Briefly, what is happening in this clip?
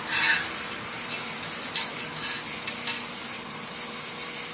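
A few light metal clicks as a small clip and plate are set down on a steel bench.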